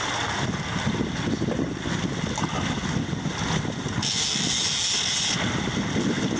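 Boat's Yamaha 115 outboard motors running under way, with wind buffeting the microphone and water rushing past the hull. A brief rushing hiss comes in about four seconds in and stops a second or so later.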